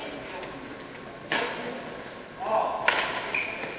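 Badminton rackets striking the shuttlecock twice, sharp cracks about a second and a half apart. Short high-pitched squeals come between and after the hits.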